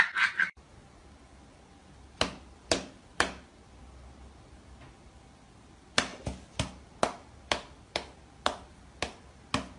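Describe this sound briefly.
A cat's paw and a person's hand patting against each other in light slaps: three quick ones, a pause.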